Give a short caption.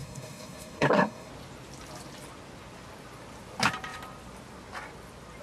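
Three sharp knocks and clatters of fish and kitchenware being handled on a wooden cutting board and a metal tray.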